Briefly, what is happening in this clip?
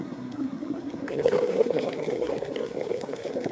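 Glass electric kettle bubbling as its water comes to the boil, with scattered crackles and pops.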